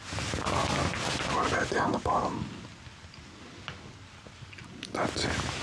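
Close, breathy whispering from a man, in two stretches with a pause between, with a few sharp clicks scattered through it and one lone click in the pause.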